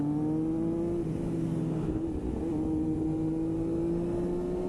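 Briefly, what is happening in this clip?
Superbike engine running under way.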